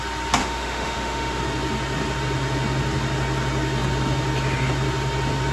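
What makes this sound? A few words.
chair parts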